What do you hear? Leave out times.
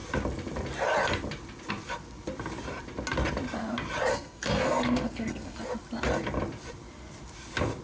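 A spatula stirs and scrapes flour into melted butter in a nonstick pan, working it into a roux.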